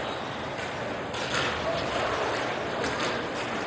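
Indoor roller hockey rink during play: a steady hiss of room noise with a few faint knocks and distant players' voices.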